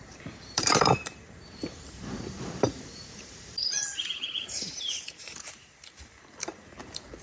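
Table sounds of a meal: scattered light clinks and taps of cutlery and dishes, with one loud, short crackle about half a second in. Birds chirp about three and a half to five seconds in.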